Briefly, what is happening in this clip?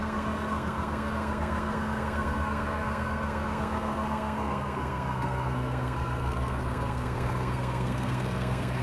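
IMT 558 tractor's diesel engine running steadily while it powers an SIP SK 80 forage harvester chopping dry corn for silage.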